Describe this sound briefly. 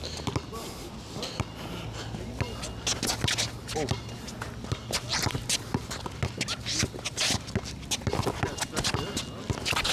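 Basketball bouncing on an outdoor hard court during one-on-one play: many sharp bounces at an uneven pace.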